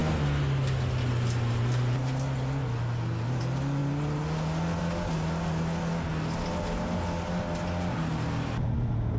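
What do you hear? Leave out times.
Folk-race car engine heard from inside the cabin, revving up and dropping back again and again as the car accelerates and lifts through the corners, with road noise underneath. The engine is pulling evenly after its spark plugs and ignition coil were changed, injectors cleaned and timing adjusted.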